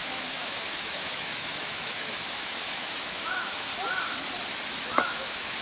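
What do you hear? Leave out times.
Steady rush of running water.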